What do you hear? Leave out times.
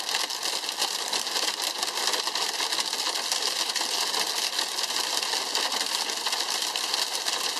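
Intense storm rain pelting the roof and windscreen of a car, heard from inside the cabin as a loud, dense, steady hiss.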